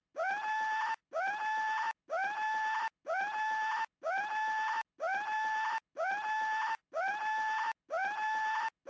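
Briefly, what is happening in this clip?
Skull-shaped telephone ringing with a scream instead of a bell.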